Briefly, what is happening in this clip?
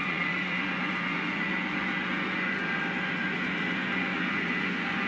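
Lionel O-gauge model train running on three-rail track: a steady hum of the cars' wheels and the locomotives' motors, with a high steady whine.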